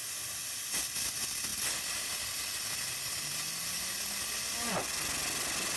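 A 60,000 PSI waterjet cutter's stream blasting a skateboard wheel, a loud, steady hiss, with a few sharp ticks early on. A low hum from the wheel, spun by the jet, rises slowly in pitch and then sweeps sharply down about five seconds in.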